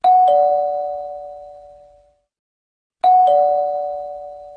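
Two-tone ding-dong chime, doorbell-like, sounding twice about three seconds apart: each time a higher note, then a lower one, ringing out and fading over about two seconds.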